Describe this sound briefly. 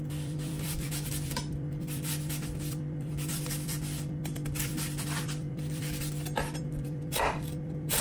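Chef's knife cutting a red onion on a wooden cutting board: a few sharp knife strikes on the board.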